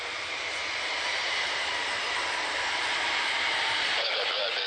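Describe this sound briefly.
Jet engines of an Embraer E-jet at takeoff power, a steady jet noise with a faint slowly rising whine.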